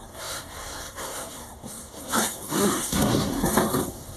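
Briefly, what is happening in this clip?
White foam packaging rubbing and scraping as a foam layer is pulled off a packed foam tray, with a few sharp clicks.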